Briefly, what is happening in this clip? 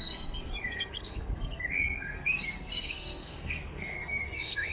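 Small aviary birds, finches and canaries, chirping throughout, with a few sharp clicks.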